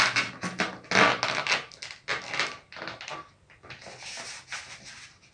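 Long red latex modelling balloon rubbing and squeaking under the hands as its two ends are pulled together and knotted, in irregular bursts that are strongest over the first three seconds and fainter after.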